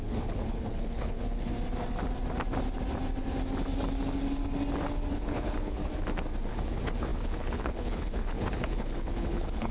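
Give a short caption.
BMW E46 race car's engine pulling hard under acceleration, heard from inside the cabin.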